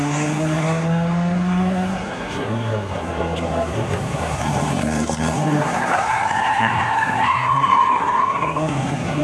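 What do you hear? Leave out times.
Classic 1970s rally cars, a Toyota Levin TE27 and a Ford Escort Mk1, being driven hard on a closed stage.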